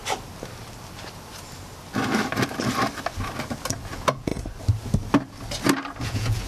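Scuffing and rustling as a person slides onto a concrete floor and feels along a car's underside, with scattered light knocks from hands and a plastic bucket. The scraping starts about two seconds in.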